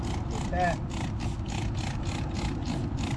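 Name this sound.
spray bottle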